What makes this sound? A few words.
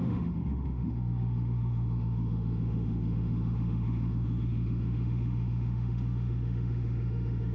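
car engine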